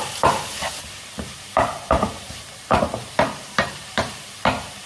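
A wooden spatula stirring chopped onions and fried prawns in a nonstick frying pan, knocking against the pan in an irregular series of sharp taps, two to three a second.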